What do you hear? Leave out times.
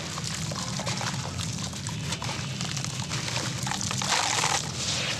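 Hands sloshing and swishing through water in a basin, with gritty cement crumbs and chunks crumbling and splashing into the water; the sound comes in uneven surges.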